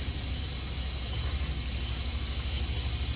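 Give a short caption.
Insects chirring in one steady, unbroken high trill, with a low rumble underneath.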